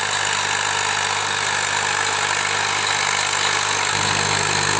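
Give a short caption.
Sonalika DI 740 tractor's diesel engine running steadily while pulling a cultivator through the soil. It grows gradually louder as the tractor comes closer.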